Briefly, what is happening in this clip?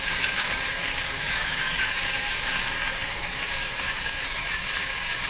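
Battery-powered gravity pepper grinder running while tipped over.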